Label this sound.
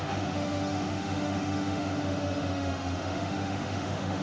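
excavator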